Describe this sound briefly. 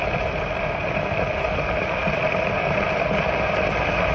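SAKI electric Turkish coffee maker brewing: a steady hum and hiss from the pot heating, slowly growing louder as the coffee comes up toward the foam.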